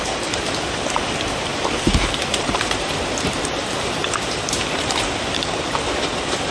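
Dogs eating from a wooden bowl, with scattered small clicks and smacks of licking and chewing over a steady hiss.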